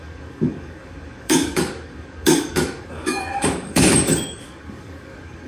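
Irregular metal clanks and knocks from wrench and flywheel stopper tool on a Tillotson 212 engine as its flywheel nut is torqued down, some ringing briefly. The loudest knock comes about three and a half seconds in.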